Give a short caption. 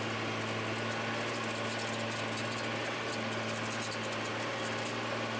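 John Deere 8100 tractor's six-cylinder diesel engine running steadily under load while pulling a disk ripper.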